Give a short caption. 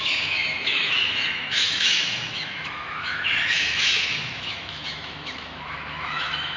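Budgerigar hen and her days-old chicks calling.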